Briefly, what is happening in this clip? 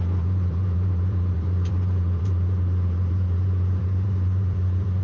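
Interior sound of a 1970 Renault 16 TS cruising at a steady speed: the four-cylinder engine and drivetrain give an unchanging low drone, with tyre noise from the wet road over it.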